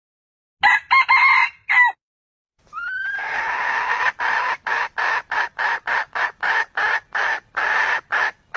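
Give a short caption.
Red junglefowl calling.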